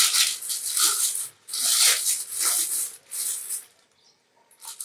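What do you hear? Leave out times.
Plastic bread bag crinkling and rustling as it is opened and slices of bread are pulled out.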